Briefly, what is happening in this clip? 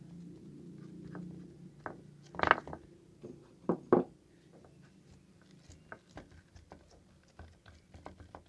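Oiled fingers pressing and flattening soft brioche dough balls on a metal baking tray: scattered soft taps and knocks.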